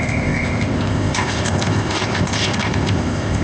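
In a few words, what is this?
bread handling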